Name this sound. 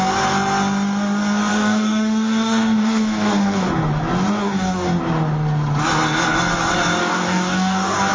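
rally car engine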